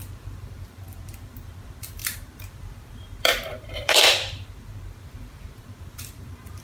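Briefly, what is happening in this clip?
Scissors snipping through a small plastic wrapper.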